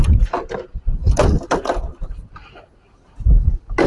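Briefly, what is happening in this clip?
Irregular knocks, thumps and rattles as a landing net holding a brown trout is swung onto a wooden dock and its frame and long handle are set down on the boards.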